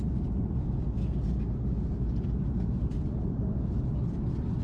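Steady low roar of an airliner's cabin noise in flight, with a few faint clicks.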